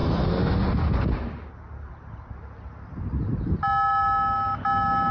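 Wind and road traffic noise that cuts off abruptly about a second in. After a quiet spell, level crossing warning bells start ringing near the end: a steady ring broken by a short gap about once a second.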